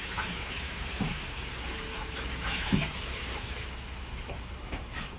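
Salmon frying in butter in a sauté pan, a steady high sizzle that eases off somewhat after the middle.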